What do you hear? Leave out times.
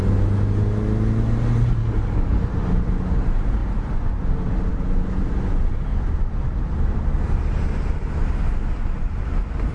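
Audi TT 8N's 1.8-litre turbocharged four-cylinder engine heard from inside the cabin while driving.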